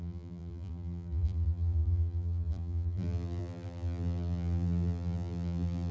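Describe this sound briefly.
Motorboat engine running steadily underway, a low drone.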